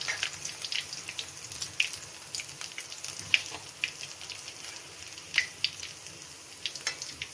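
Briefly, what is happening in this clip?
Fish pieces frying in hot oil in a kadhai.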